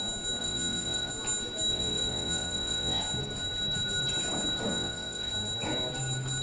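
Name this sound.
handbell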